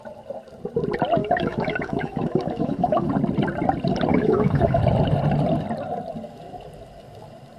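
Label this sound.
scuba bubbles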